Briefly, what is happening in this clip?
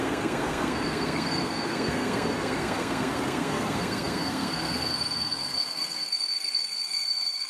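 Intercity passenger coaches rolling past at a platform, a steady rumble of wheels on rail.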